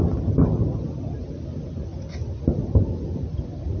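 Fireworks exploding: four dull bangs, two about half a second apart at the start and two in quick succession near the end.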